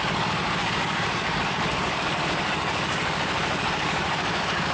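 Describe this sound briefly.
An engine running steadily.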